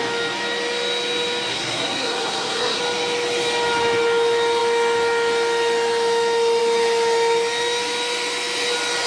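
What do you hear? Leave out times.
1 hp Bosch trim router serving as a hobby CNC router's spindle, running at speed with a steady high whine.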